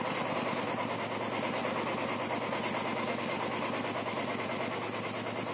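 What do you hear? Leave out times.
Royal Enfield Bullet's single-cylinder engine running steadily.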